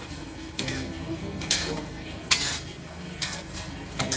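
Metal cooking utensils scraping and clanking against a large metal wok as a wokful of rice noodles (pansit bihon) is tossed and stirred, about one sharp scrape a second.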